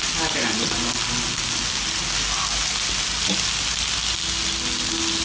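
Mala skewers (bacon-wrapped enoki, sausages, crab sticks) sizzling on an electric grill pan: a steady hiss with small crackles.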